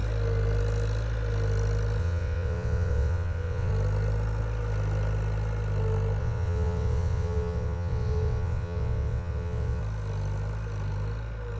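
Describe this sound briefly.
Diesel engine of a Cat wheeled skid-steer loader running steadily as it works a grader attachment over loose dirt, with a wavering higher whine above the engine note, slowly growing fainter as the machine moves away.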